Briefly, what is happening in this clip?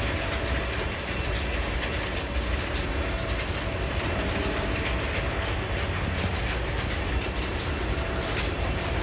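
Freight train's boxcars rolling past in a steady rumble, with scattered clicks of the wheels over the rail joints and a faint steady whine held above it.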